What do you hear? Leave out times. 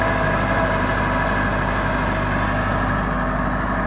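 Massey Ferguson 385 tractor's diesel engine running steadily as it pulls a laser land-leveler bucket across the field, slowly growing fainter as the tractor moves away.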